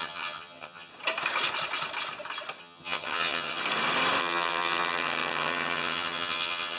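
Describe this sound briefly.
Briggs & Stratton engine of a Craftsman push mower running rough, with uneven popping and sputtering.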